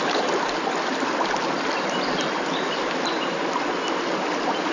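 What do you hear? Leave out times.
Shallow river running steadily over rocks and riffles.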